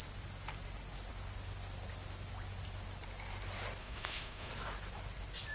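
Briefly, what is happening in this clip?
Dense chorus of forest insects, a steady, unbroken high-pitched buzzing, with a few faint clicks scattered through it.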